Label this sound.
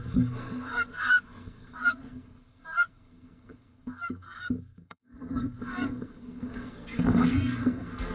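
goose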